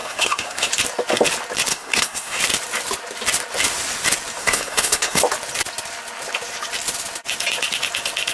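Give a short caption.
Kitchen knife chopping sorrel leaves and a green chili on a wooden cutting board.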